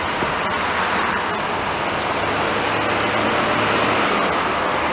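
Steady vehicle noise: an even rumble and hiss of engines and road traffic.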